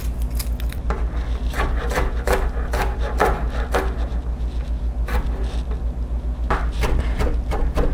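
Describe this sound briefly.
Garlic being prepared with a chef's knife on a plastic cutting board.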